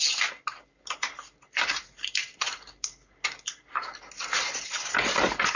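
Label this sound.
paper bag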